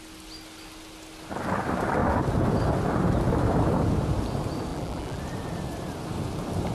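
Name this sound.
thunderstorm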